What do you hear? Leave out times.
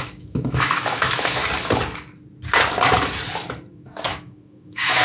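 Hard plastic toy pieces clattering and knocking together as hands pick up and move them across a table, in repeated bursts of quick clicks with short stretches of scraping.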